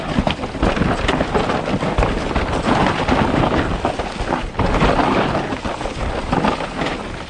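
Wind rumbling over an action camera's microphone as an e-mountain bike descends a dirt trail at speed, with tyres on loose dirt and frequent knocks and rattles from the bike over bumps.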